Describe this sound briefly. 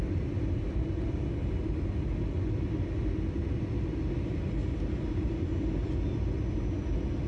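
Steady airliner cabin noise, the engines and rushing airflow heard from a window seat as the plane descends on approach to land. It holds an even rumble throughout, heaviest in the low end with a steady hum a little above 300 Hz.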